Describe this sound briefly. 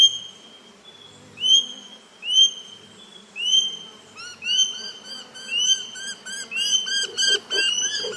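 Australian king parrot calls.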